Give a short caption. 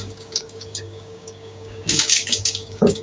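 Scattered light clicks, knocks and brief rustles of handling in a small kitchen, over a faint steady hum.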